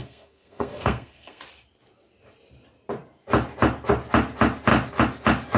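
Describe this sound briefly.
Kitchen knife chopping onion on a wooden chopping board: a few spaced strokes.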